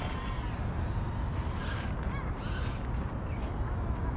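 Small FPV cinewhoop drone (GEPRC Cinelog 35) whining in flight, its motor pitch rising and falling with throttle, with short louder surges about two seconds in and again half a second later, over a steady low rumble.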